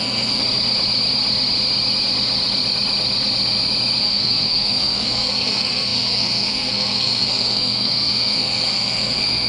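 Engine lathe running steadily while turning down a stainless steel bar: an even machine hum with a steady high whine over it.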